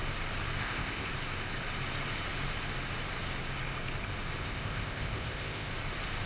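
Small inflatable boat's outboard motor running slowly, a steady low hum under an even hiss of water and wind.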